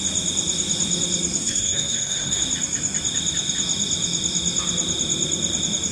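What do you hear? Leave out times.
Insects trilling steadily.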